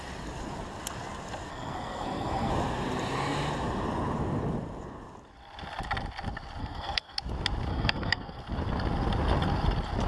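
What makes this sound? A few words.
horn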